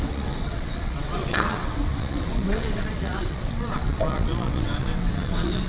彰化客運彰化站, Changhua City - At the passenger terminal
At the passenger terminal, Traffic sound, Station broadcasting